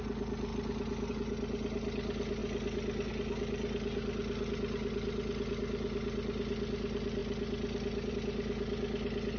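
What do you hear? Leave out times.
Diesel tractor engine idling at a steady, even chug.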